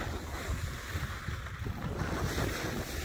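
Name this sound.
skiing wind noise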